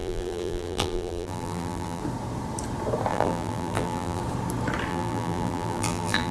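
Scattered light clicks and taps of small parts being handled on a tabletop, about eight in all, over a faint steady hum.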